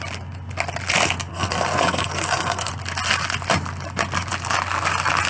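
Clear plastic packaging being crinkled and torn open by hand: irregular crackling with two sharp snaps, about two seconds in and a little before four seconds.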